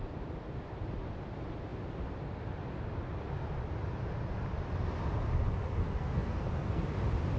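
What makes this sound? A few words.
ocean waves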